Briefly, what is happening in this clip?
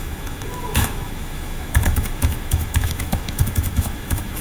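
Computer keyboard being typed on, faint and irregular key clicks with a few louder single keystrokes, as a username is entered at a login prompt.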